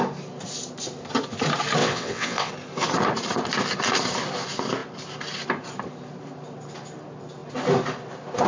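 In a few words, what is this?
rustling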